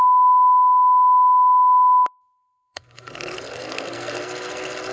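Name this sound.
test tone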